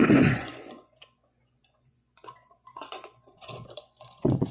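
A short, loud burst of breath and throat noise from a man near the start, then about two seconds of faint scattered clicks.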